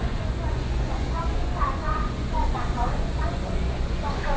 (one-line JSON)
{"title": "Sec., Wenhua Rd., Banqiao Dist., New Taipei City - Walking on the road", "date": "2015-07-29 15:27:00", "description": "Various shops, Footsteps and Traffic Sound", "latitude": "25.02", "longitude": "121.47", "altitude": "13", "timezone": "Asia/Taipei"}